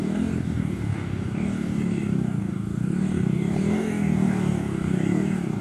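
Dirt bike engine revving up and down in a series of short rises and falls, under load as the bike is worked up a steep rock slab.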